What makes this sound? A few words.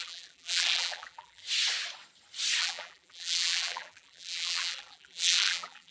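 floor sweeping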